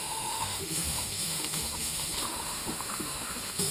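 Hot water running from a kitchen faucet into a milk frother jug held under the stream and splashing into a stainless steel sink, rinsing the jug out. A steady rush, a little louder near the end.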